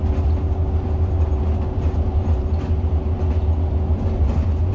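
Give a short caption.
Interior of a Scania OmniCity double-decker bus on the move: its Scania DC9 nine-litre five-cylinder diesel runs steadily with a low drone, under tyre and road noise and light rattles from the saloon fittings.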